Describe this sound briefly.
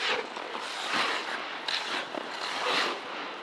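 Ice hockey skate blades scraping and carving on the ice.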